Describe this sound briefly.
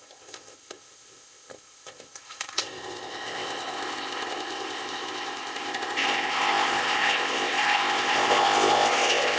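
Mini lathe running with its motor hum and a steady gear whine.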